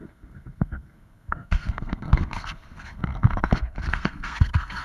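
Hard plastic wheels of a toy ride-on four-wheeler rattling and scraping over a concrete driveway as it is towed. A few light clicks give way, about one and a half seconds in, to a continuous clatter full of sharp knocks.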